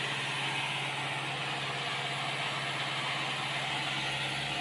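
Yanmar three-cylinder diesel engine running at a steady speed, driving a water pump that has primed and is lifting water.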